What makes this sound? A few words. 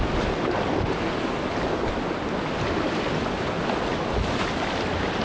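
river rapids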